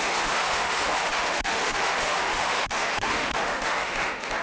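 Audience applauding: loud, dense clapping that eases slightly near the end.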